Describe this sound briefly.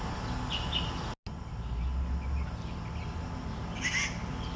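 Birds chirping now and then in short calls over a steady low hum.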